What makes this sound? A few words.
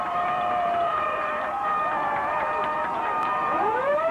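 siren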